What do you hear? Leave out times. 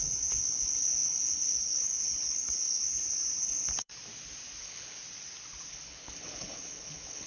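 Insects buzzing in a steady, high-pitched chorus, with a low rumble underneath.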